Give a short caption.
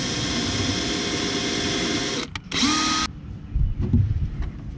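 Cordless drill running in several long bursts as it bores through a composite board into a wooden leg of a box frame.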